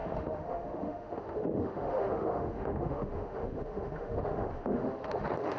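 A dense, crackling run of pops and knocks, with a cluster of sharp cracks about five seconds in.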